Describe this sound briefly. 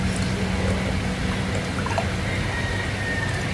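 Ducklings dabbling in a shallow plastic tray of water, with a few faint splashes and small ticks of bills and feet, over a steady low hum.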